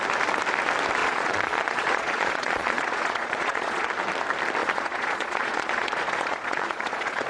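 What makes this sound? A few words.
audience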